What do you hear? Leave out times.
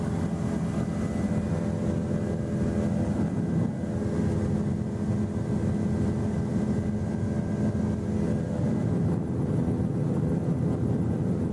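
A helicopter in flight heard from inside the cabin: steady engine and rotor noise with several constant tones held above it.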